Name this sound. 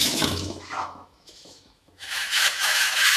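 kitchen tap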